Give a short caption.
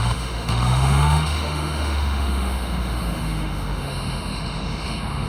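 Swaraj 855 tractor's diesel engine labouring under heavy load as it drags a weight down a dirt track.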